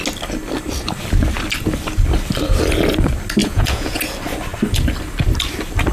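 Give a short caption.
Close-up mouth sounds of eating roasted pig head: wet chewing, smacking and crunching, with many small sticky clicks.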